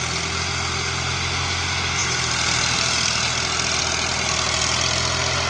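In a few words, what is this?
tractor engine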